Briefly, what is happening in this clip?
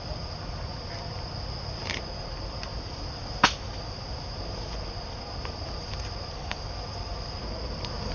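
Steady high-pitched drone of insects, with a few sharp clicks breaking through.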